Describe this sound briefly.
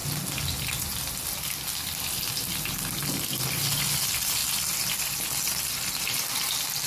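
Potato cutlets shallow-frying in hot oil in a non-stick frying pan.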